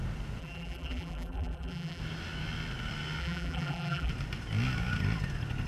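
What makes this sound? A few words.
motorcycle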